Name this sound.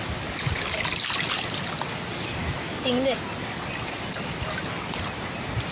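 water splashing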